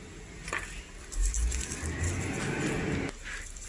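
Low rumble of a heavy truck driving past outside, swelling about a second in and dying away near the end.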